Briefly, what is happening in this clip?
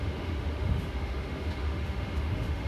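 Steady flight-deck noise of a Boeing 777 taxiing: a constant low rumble with a faint, steady high whine over it.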